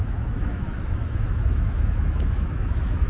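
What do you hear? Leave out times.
Outdoor city ambience: a steady low rumble of distant road traffic.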